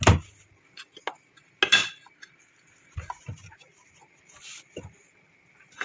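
Metal cooking pot and utensils knocking and clinking now and then as the pot is handled: a sharp knock just after the start, another about two seconds in, then several softer taps.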